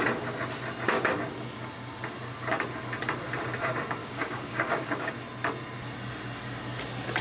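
Wooden spatula stirring and scraping rice around an enamelled steel paella pan, giving irregular knocks and scrapes against the metal, over a steady low hum. The rice is simmering in fish stock.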